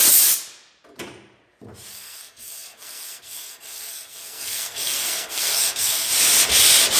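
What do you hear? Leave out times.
Hand sanding block scrubbed back and forth over the epoxy-primed steel Oldsmobile deck lid in quick, even strokes: block sanding to cut down heavy sand scratches and thin the epoxy coat before primer surfacer.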